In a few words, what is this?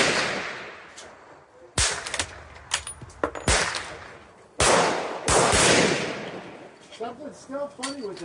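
rifle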